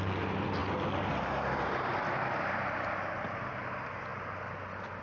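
Road traffic noise: a vehicle going by, its rushing noise swelling to its loudest about two seconds in and then slowly fading, over a low steady hum.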